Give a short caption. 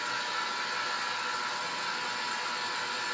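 Horizontal band sawmill running, its band blade cutting lengthwise through a large hardwood log: a loud, steady sawing noise with a faint whine.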